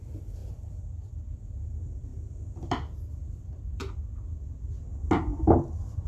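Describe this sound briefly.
Handling knocks and clicks of a plastic speaker housing being fitted back into a particleboard subwoofer enclosure.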